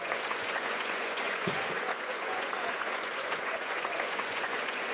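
Audience applauding: dense, steady clapping that breaks out right away and carries on unbroken.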